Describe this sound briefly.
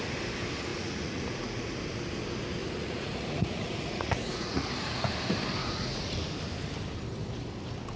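Steady outdoor background noise of traffic and wind on a phone microphone.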